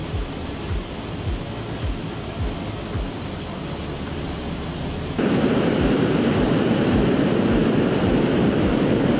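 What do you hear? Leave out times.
MSR WhisperLite Universal camp stove burning canister gas at full flame under a kettle: a steady roaring hiss.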